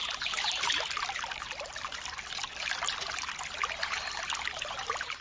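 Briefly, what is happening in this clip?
Water from a hand-worked miniature hand pump pouring through a tube into a small plastic pond.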